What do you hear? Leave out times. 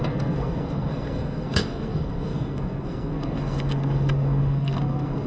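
Metro station hall ambience.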